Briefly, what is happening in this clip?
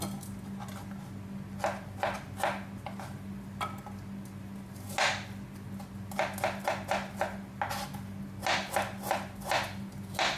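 Knife slicing lobster balls on a plastic cutting board.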